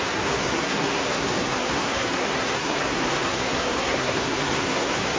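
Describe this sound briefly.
Steady rush of creek water pouring over and below a dam, running high and turbulent after rain.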